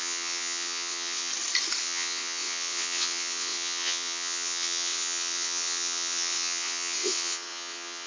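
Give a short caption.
Pork belly sizzling steadily on a hot grill pan, with scattered sharp clicks and taps from kitchen scissors and a spatula as the meat is cut into pieces.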